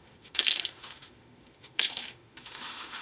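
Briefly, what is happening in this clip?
A plastic spoon scraping across a paper plate and goldfish crackers being tipped into a plastic cup: a run of irregular scrapes, light rattles and clicks.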